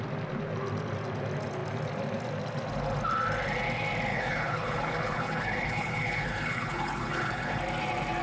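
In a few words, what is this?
soundscape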